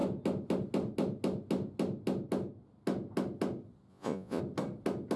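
Hammer tapping the retaining pin into a garage door's cable cone (drum) on the torsion shaft, in quick even blows of about four a second, with two short pauses near the middle.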